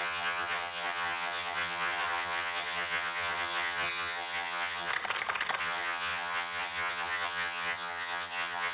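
Applause: many hands clapping densely and steadily, with a short high ringing tone about three and a half seconds in.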